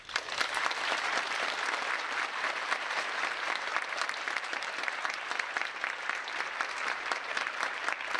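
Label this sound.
applause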